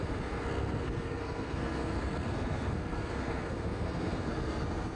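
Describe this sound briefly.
A vehicle engine drones steadily while moving, mixed with wind buffeting the microphone.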